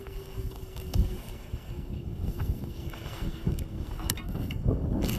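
Wind buffeting the microphone on an open boat, a low rumble that grows louder near the end, with a faint steady hum underneath for the first few seconds and a few small clicks.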